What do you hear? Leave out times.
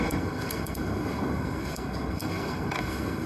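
Scattered light clicks at a computer desk, a keyboard and mouse being handled, about a dozen irregular taps over quiet room tone.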